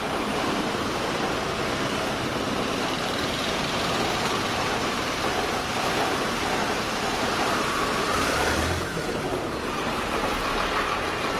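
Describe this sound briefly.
Dense city-street traffic heard from a motorcycle moving through it: a steady mix of engine and road noise from jeepneys, scooters and trucks.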